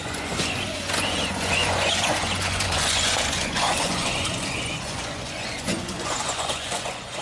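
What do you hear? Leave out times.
Electric radio-controlled buggies, a Tamiya Bigwig and Rising Fighter, driving on a dirt track: motor whine rising and falling with the throttle, with louder bursts of tyres scrabbling on the dirt several times as the cars pass close.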